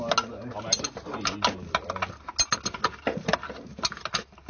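Ratcheting spanner clicking in uneven runs as it winds a bolt in.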